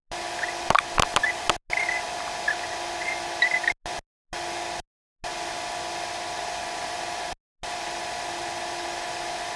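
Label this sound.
earrings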